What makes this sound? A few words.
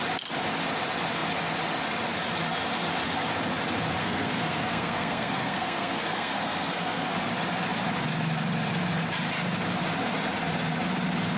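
background noise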